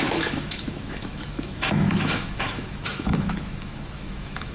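Close-miked mouth sounds of someone eating a soft jelly: wet, squishy chewing with small clicks and smacks, and one sharper, louder smack about two seconds in.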